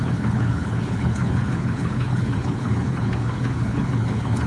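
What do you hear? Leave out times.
Home-built magnet-engine machine running steadily, its crank linkages, pulleys and belt turning with a continuous low hum and a fast, even mechanical rattle.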